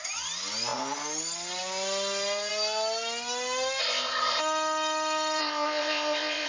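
Turnigy 2826-6 2200 kV brushless outrunner motor spinning a 7x3 propeller on a thrust stand, spooling up from standstill with a steadily rising whine, then holding at a steady speed from about three and a half seconds in. A thin, steady high-pitched tone sits above it.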